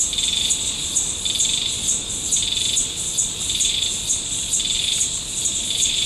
Soundscapes > Nature
Very loud insects (mostly cicadas but I think some other things are audible, including some flies buzzing by) in Tsitsikamma South Africa. Recorded with Clippy EM272s on 18 January 2025.